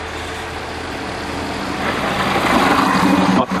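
Waldbahn Regio-Shuttle diesel railcar approaching and pulling in alongside, its engine drone growing louder from about halfway through.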